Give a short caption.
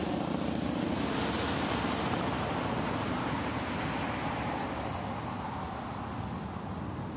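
A line of motorcycles, cruisers among them, passing one after another.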